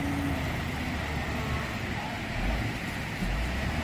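Heavy diesel machinery running: a wheel loader's engine working as it pushes its bucket into a gravel pile, the low rumble swelling twice in the second half, over a steady high whine.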